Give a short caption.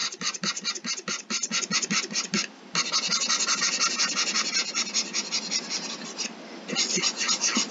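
Stylus scratching across a graphics tablet in quick shading strokes.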